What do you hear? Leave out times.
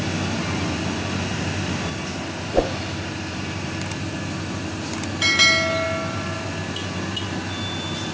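Heavy truck's diesel engine running steadily.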